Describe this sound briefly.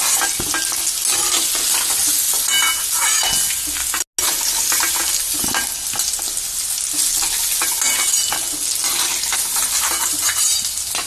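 Food sizzling in hot oil in an aluminium kadai, with a metal spatula scraping and clicking against the pan many times.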